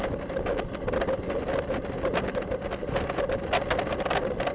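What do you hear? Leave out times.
Kolb Mark III ultralight's engine and propeller running steadily as the aircraft taxis, with scattered clicks.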